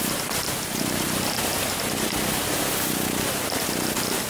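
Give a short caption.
Kitten purring steadily while being stroked, the purr coming in slow, regular pulses.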